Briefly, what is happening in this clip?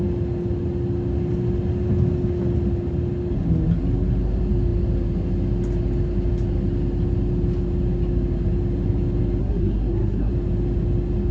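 Regional express train running, heard from inside the coach: a steady whine over the low rumble of the running gear.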